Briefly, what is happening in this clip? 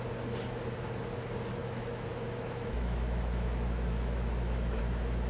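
Steady machine hum in a small room, like a fan or air conditioner.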